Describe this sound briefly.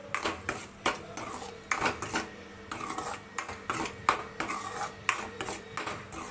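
A metal spatula scraping and clinking against a metal kadai (wok) as eggs frying in oil are stirred and broken up.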